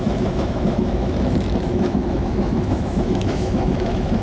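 Amtrak Regional train running at speed, heard from inside an Amfleet I coach: a steady rumble of wheels on rail and car noise, with a constant low hum.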